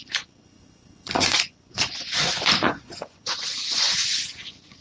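A sheet of tracing paper being handled and laid down on the drawing paper, crackling and rustling in several short bursts, with a longer stretch about three and a half seconds in.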